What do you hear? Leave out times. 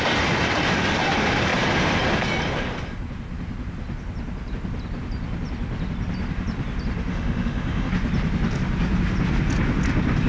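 Goods wagons of a steam-hauled freight train rolling past close by, their wheels clattering over the rail joints.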